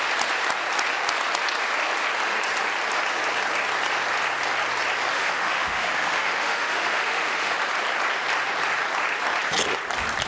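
Audience applauding, a roomful of people clapping steadily as a speaker finishes his talk.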